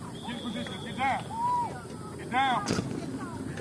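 High-pitched voices calling out across an open field, with a single sharp click about three seconds in.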